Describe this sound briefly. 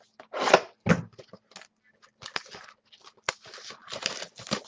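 Sealed Topps Museum Collection football card boxes being unwrapped and handled: packaging crinkling and tearing, with cardboard scraping and clicking in irregular bursts as the boxes are set down and stacked.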